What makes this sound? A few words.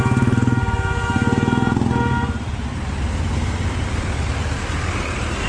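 vehicle horn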